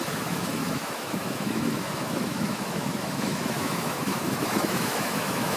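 Steady rushing noise of ocean surf mixed with wind buffeting the microphone, rising and falling a little without any clear breaks.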